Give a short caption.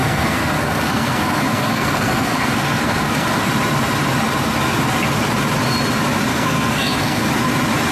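Steady roar of a gas burner under a wok of deep-frying oil, with the oil sizzling.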